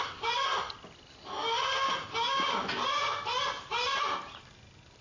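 Domestic duck quacking in quick runs of short, repeated calls: a couple of quacks, a brief pause about a second in, then a run of six or so more that stops about a second before the end.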